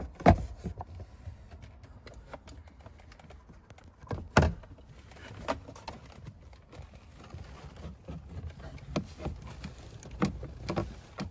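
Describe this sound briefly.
Handling noise from work on car dashboard parts and wiring.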